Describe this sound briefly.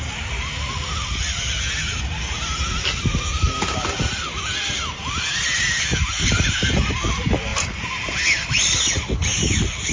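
Electric motor and gearbox of a radio-controlled scale rock crawler whining, the pitch rising and falling as it is throttled over rocks. A steady low wind rumble on the microphone lies underneath.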